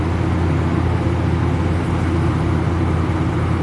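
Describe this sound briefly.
A sleeping man snoring.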